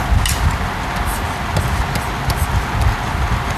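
Scattered light clicks and taps of a stylus on a pen tablet as handwriting is entered, over a low steady hum.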